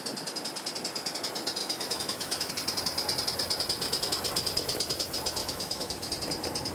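A coal-fired Gauge 1 live-steam model locomotive running past close by with its train. It makes a fast, even beat with a steady high tone over it, growing a little louder about two to four seconds in as it draws level.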